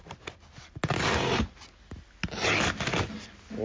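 Cardboard courier box sealed with packing tape being opened by hand: two tearing, scraping rips, one about a second in and one near three seconds, with small clicks and knocks of handling in between.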